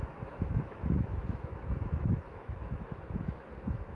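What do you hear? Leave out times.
Irregular low rumbling surges over a steady hiss, with microphone noise, like wind or handling, rather than any distinct event.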